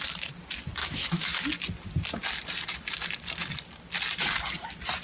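Shih Tzu chewing and shaking a plush toy in her mouth: a quick run of soft crinkling, rustling noises, with a short lull about three and a half seconds in.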